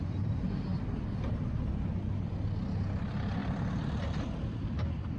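Fire engine's diesel engine running steadily at idle, with a car driving past close by about halfway through. Two sharp knocks near the end.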